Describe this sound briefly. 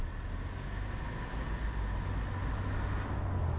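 Car driving through city streets.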